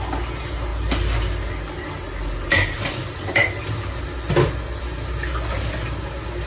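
Dishes clattering against each other and a plastic dish rack as they are handled: three sharp knocks about a second apart, the first the loudest.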